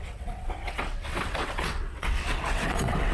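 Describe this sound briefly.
A No. 4 size paper coffee filter for a drip machine being folded and creased by hand to fit a V60 dripper.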